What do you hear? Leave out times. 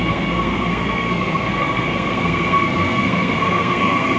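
Nishitetsu electric commuter train accelerating, its motor whine rising in pitch as it gathers speed, with steady running noise that grows louder throughout.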